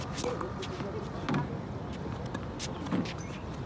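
Tennis racket striking a ball on a backhand: one sharp, loud pop about half a second in, followed by two duller knocks about a second and three seconds in.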